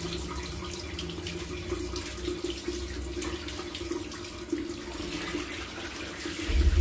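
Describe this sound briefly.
Water spraying from a hose's shower nozzle through a wire birdcage as a pet parakeet is given a bath: a steady hiss of spray splashing on the cage, with a steady low hum beneath.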